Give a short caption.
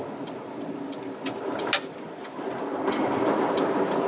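Car cabin sound as the car pulls up and stops at the kerb.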